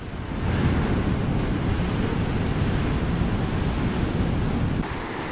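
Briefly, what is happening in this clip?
Steady rushing noise of a small stream cascading down the hillside, mixed with wind on the microphone.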